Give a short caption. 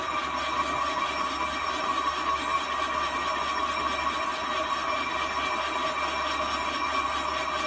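Metal lathe running steadily with a hum and whine while its cutting tool turns down the outside diameter of a heavy pipe flange cap.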